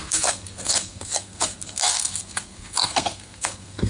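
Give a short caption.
Glossy slime pulled and peeled out of the cells of a plastic ice-cube tray by fingers: a run of sharp, sticky clicks and pops at an irregular pace.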